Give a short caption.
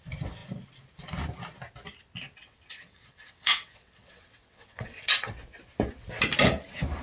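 Tow poles of a pulk sled being handled and fitted to the sled's hitches: scattered clicks, knocks and rubbing.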